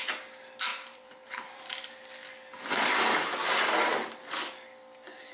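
Clay parting plane being scraped and rubbed off the edges of a mould piece by hand. A string of short scrapes is followed, about two and a half seconds in, by a louder continuous stretch of scraping that lasts nearly two seconds.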